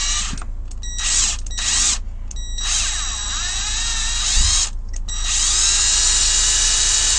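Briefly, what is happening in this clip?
Cordless drill boring out the rivets that hold a diecast toy car's base together, its motor whining at high pitch.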